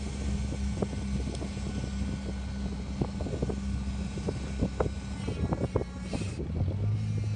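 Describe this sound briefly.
Engine of a homemade truck-mounted log splitter running steadily.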